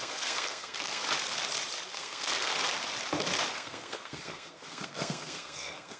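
Crumpled packing paper rustling and crinkling as it is pulled out of a cardboard shipping box, then cardboard sliding and knocking as the inner box is lifted out, with a sharper knock near the end.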